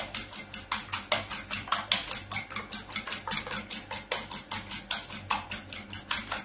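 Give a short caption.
Metal fork beating eggs in a ceramic bowl, clicking against the bowl in a quick, even rhythm.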